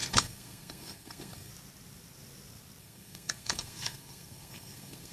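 Plastic CD jewel case being handled: a few short clicks and taps, the loudest pair about a third of a second in, a small cluster around three and a half to four seconds and one more near the end, over faint hiss.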